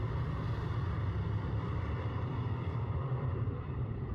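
A pack of speedway saloon cars racing on a dirt oval, many engines running loudly together with revs rising and falling. About two and a half seconds in, the sound turns duller as its highest part fades.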